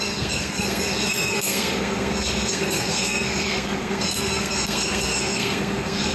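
Small birds chirping in the background: a scattered series of short, high, falling chirps, over a steady low hum.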